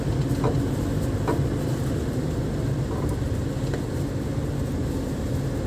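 A vehicle running along a road, heard from inside: a steady low engine and road rumble, with a few short light knocks.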